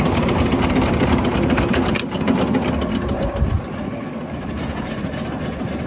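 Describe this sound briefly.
Miniature 7¼-inch gauge steam locomotive running along the track, heard from the driver's seat: a steady fast mechanical rhythm of the engine and wheels.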